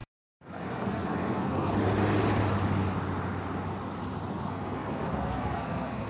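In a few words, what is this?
car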